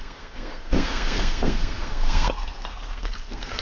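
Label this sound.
pouring liquid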